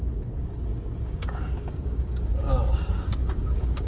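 Steady low rumble of a Tata Safari Storme on the move along a highway, its diesel engine and tyre noise heard from inside the cabin.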